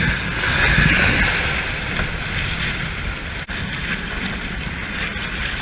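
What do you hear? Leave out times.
Wind buffeting an action camera's microphone over water lapping and sloshing against a stand-up paddleboard.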